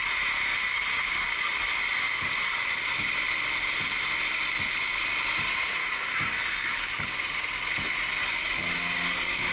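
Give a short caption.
Go-kart engine heard on board at racing speed under a steady rushing noise.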